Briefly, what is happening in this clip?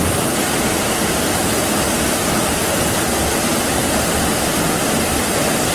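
Seven-brush roll-over car wash machine running: water jets spraying on a car with a steady hiss while the brushes spin.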